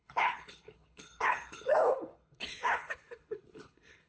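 A dog barking: four loud, sharp barks over about two and a half seconds, then a few softer, shorter yips.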